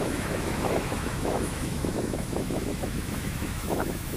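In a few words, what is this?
vehicle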